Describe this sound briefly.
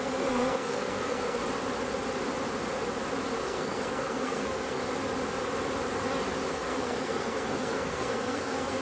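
A honeybee swarm buzzing steadily, many bees in the air and on the box as the swarm moves into a swarm trap.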